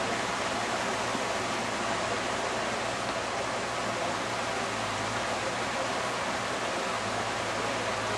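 A steady, even rushing hiss that does not change, with no distinct events.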